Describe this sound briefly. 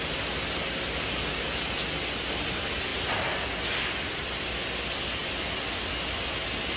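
Steady machine noise of an automated can-handling line for a batch retort system running, with a few sharp clicks.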